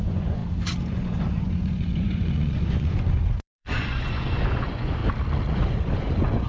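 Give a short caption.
Wind rushing over a camera mounted on the bonnet of a Toyota FJ Cruiser driving off-road, with the vehicle's engine and tyres rumbling low underneath.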